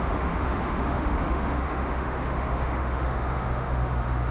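Steady engine hum and road noise inside the cab of a vehicle being driven, with a low, even drone.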